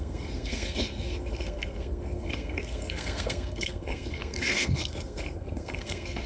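Close-miked chewing and biting of food: many small crunching clicks, a little louder around four and a half seconds in.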